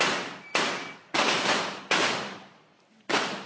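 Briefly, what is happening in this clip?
Semi-automatic pistol fired in a long course of fire: rapid strings and pairs of sharp shots, each with a short echo.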